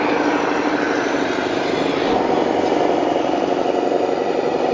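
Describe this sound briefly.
Radio-controlled Freightliner Cascadia model truck's sound module playing a truck engine running steadily.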